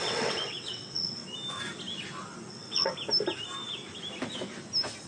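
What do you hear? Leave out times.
Hens clucking and small birds chirping around a wood-fired outdoor kitchen.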